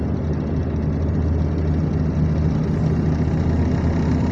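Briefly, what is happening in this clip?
Bus diesel engine running with a steady low hum, heard from inside the bus.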